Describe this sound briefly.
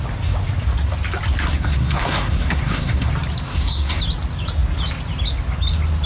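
Thrashing and splashing in the water as a hooked snakehead is fought in on a rod.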